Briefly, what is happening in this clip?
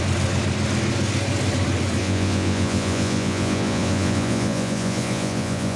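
Diesel locomotive engine running steadily with a low, even drone.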